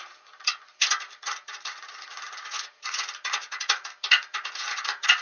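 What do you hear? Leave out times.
Hand wrench working the bolts of a Triumph Spitfire bonnet bracket: rapid clicking and scraping in repeated short bursts with brief pauses, as the bracket is tightened while the bonnet is pushed into line.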